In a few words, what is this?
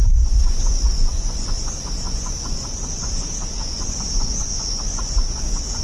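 rooster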